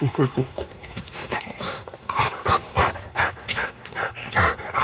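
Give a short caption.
A golden retriever–pitbull mix dog panting and licking at close range, in quick, irregular wet strokes.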